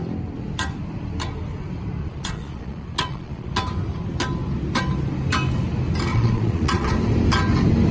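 Two steel spatula blades clacking against a large steel griddle (tawa) as the cook chops frying offal finely for taka tak. Each strike is a sharp ringing clack, about one or two a second, coming faster in the last few seconds, over a steady low rumble.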